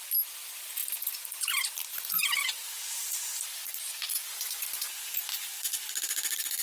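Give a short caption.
Metal clinks, knocks and squeaky scrapes of hand tools and steel parts as an old diesel engine is taken apart: tools on bolts, parts handled and set down on the housing and timing gears. The sounds come at irregular moments.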